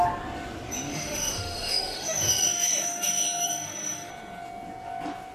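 Izuhakone Railway Daiyuzan Line electric train running on its rails, its steel wheels squealing high-pitched from about half a second in until past the middle, over a steady humming tone and running rumble.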